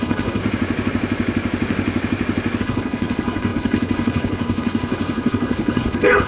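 Honda motorcycle engine idling with a steady, fast pulse. A short beep sounds about six seconds in.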